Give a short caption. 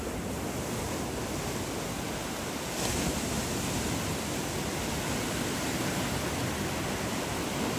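Sea waves breaking and washing up the beach, the surf rushing and swelling.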